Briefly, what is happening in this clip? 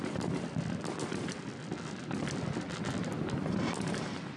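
Fireworks going off without a break: a continuous din of many overlapping bangs and crackles.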